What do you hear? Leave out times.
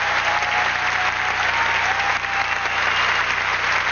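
Audience applauding steadily and continuously.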